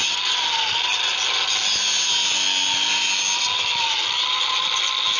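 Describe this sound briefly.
Angle grinder running with a steady whine, its cutting wheel trimming plastic clips off a truck's wiper cowl cover. The pitch dips slightly now and then as the wheel bites.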